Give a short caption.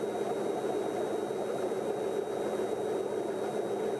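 Old top-loading washing machine running from a variac, its motor and spinning drum whirring steadily with a constant hum.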